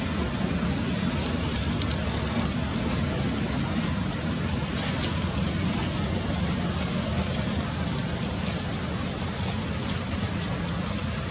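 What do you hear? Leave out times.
Steady outdoor background rumble and hiss, even throughout, with a low hum-like band.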